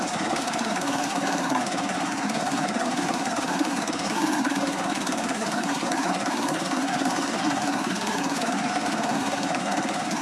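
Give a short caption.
Steady hum of a motor running at an even, unchanging pitch.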